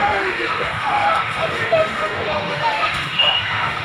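People talking, with footsteps on a paved road.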